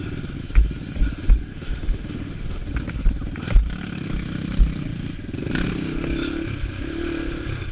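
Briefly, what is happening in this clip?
Yamaha TT-R230 dirt bike's single-cylinder four-stroke engine running on a rough trail, its revs rising and falling with the throttle.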